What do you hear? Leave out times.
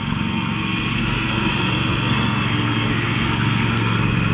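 Ride-on lawn mower engine running steadily while mowing grass.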